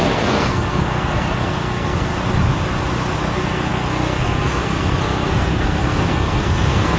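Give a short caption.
Motorbike riding along a road: steady engine and road rumble.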